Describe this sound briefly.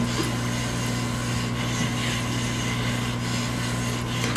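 Small electric motor of a motorized cat wand toy whirring steadily as it swings its wand, with a few light knocks as kittens bat at it.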